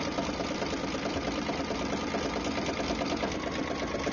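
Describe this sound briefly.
Computerized embroidery machine stitching, its needle running at a fast, steady rhythm.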